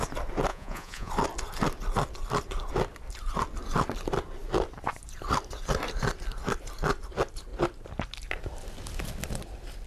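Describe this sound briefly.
Close-miked crunching of soft ice dusted with matcha powder, bitten and chewed in big mouthfuls.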